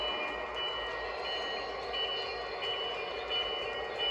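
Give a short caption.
Lionel O gauge Missouri Pacific RS-11 diesel model running on three-rail track, a steady motor-and-wheel hum.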